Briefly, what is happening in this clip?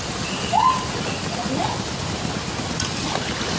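Watery spice mixture poured into a hot metal kadai of fried bottle gourd pieces, sizzling with a steady hiss that slowly fades.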